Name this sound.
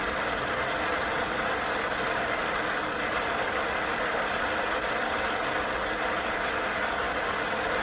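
static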